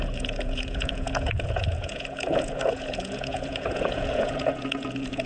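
Underwater reef sound heard through a dive camera housing: water moving past as the diver swims, with dense, irregular crackling clicks.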